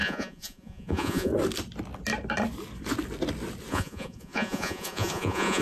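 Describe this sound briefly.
Cardboard parcel being opened by hand: irregular rustling, scraping and tearing of cardboard and packing tape, with short clicks from handling scissors.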